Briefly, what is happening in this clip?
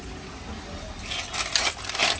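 Hands washing pieces of skinned fish in water in a steel basin: water sloshing and trickling, with scattered short knocks and clicks.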